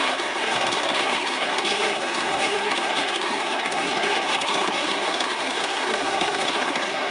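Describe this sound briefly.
Bernina 570 QE sewing machine running at a steady speed, top-stitching close to the edge of a zip with a zipper foot.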